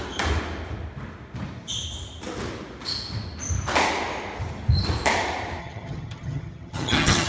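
A squash rally: the ball cracking off the rackets and court walls every second or two, with court shoes squeaking on the wooden floor and footsteps thudding in between.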